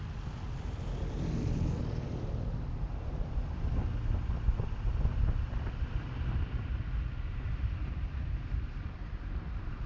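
Car driving slowly on a paved road: low, uneven rumble of tyres and wind buffeting the camera's microphone, with a brief swell of higher hiss about a second in.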